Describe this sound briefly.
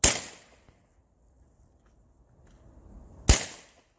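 Evanix semi-automatic pre-charged pneumatic air pistol firing.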